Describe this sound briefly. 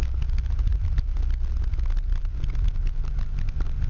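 Ford Mustang Boss 302's V8 running on track, heard from inside the cabin as a steady deep drone, with tyre and road noise on the wet track.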